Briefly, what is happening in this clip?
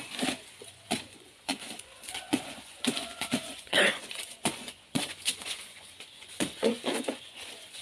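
Irregular knocks, scrapes and rustles of a barefoot climber gripping a banana trunk and stepping up the footholds cut into it, brushing dry banana leaves.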